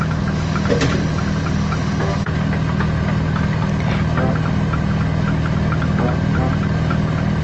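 A small motor running with a steady low hum, with a few faint ticks over it.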